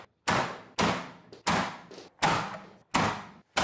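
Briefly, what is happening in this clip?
About ten sharp knocks in quick succession.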